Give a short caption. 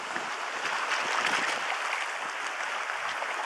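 Wind and choppy lagoon waves.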